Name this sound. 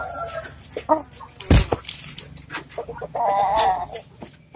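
hen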